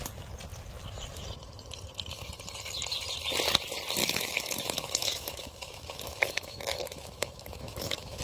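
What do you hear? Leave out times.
A wooden stick stirring wet flour batter in a carved wooden bowl, with sticky clicking and scraping.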